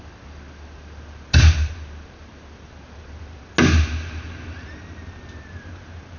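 Two sharp firework bangs, a little over two seconds apart, each followed by a short echoing tail.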